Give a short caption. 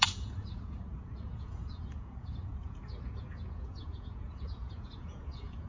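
Small birds chirping over a steady low rumble.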